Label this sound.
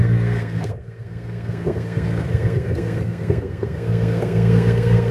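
excavator engine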